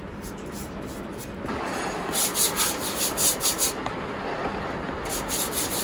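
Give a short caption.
Round bristle brush rubbed in quick strokes along a wooden axe handle as finish is applied, in two runs of brushing.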